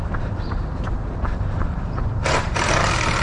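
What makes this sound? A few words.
footsteps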